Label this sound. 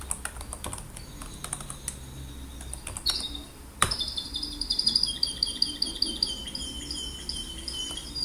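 keyboard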